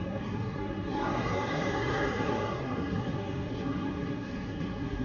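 Train horn sounding once, a multi-tone blast about a second and a half long, over the steady low rumble of a diesel train standing at a station platform. It comes just before the train departs.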